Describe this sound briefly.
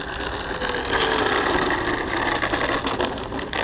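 Electric motor of an E-flite P-47 Thunderbolt RC model plane whining at low throttle as it rolls out and taxis.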